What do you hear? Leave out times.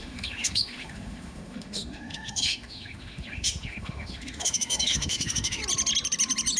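A flock of budgerigars chirping and chattering.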